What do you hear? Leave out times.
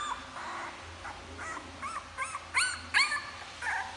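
Young puppy whimpering in a string of short, high, arched yips.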